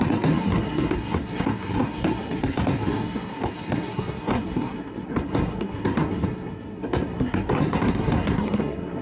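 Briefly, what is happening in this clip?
Aerial fireworks display: firework shells bursting overhead in a rapid, unbroken series of loud bangs and crackles.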